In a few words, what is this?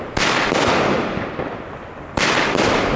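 fireworks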